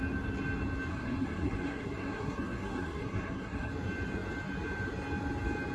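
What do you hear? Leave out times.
Level crossing warning bell ringing steadily while an electric suburban train runs across the crossing.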